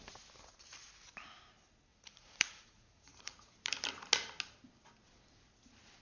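A few small clicks and rustles in a small room: one sharp click about two and a half seconds in, then a quick cluster of clicks and rustling about four seconds in.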